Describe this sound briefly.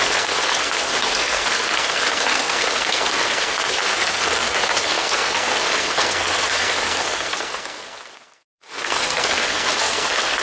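Hard rain falling steadily: a dense hiss with fine drop ticks.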